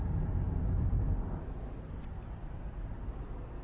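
Steady low road and engine rumble heard inside a moving car's cabin, louder for the first second and a half and then easing off.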